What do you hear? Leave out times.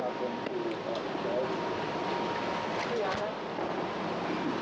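Steady background noise of an indoor go-kart hall with indistinct voices.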